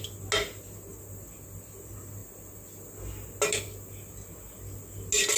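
Kitchen utensils clinking lightly against metal: a single clink, another a few seconds later, then a short cluster of clinks near the end.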